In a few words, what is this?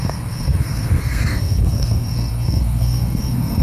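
insect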